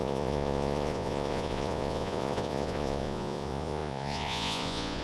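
Third-generation Chevrolet Camaro drag car's engine held at high revs on the starting line, then launching about three seconds in, its note stepping up and rising as the car pulls away down the strip, with a burst of hiss near the end.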